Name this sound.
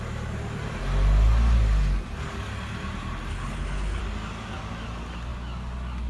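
vehicle engine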